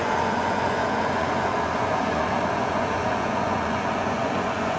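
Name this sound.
car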